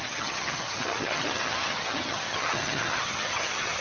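Steady rush of water, with light splashing and sloshing from a polar bear swimming along the edge of its pool.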